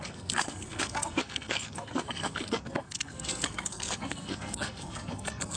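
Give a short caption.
Close-miked chewing of a mouthful of spicy instant noodles: a dense, continuous run of wet mouth clicks and smacks.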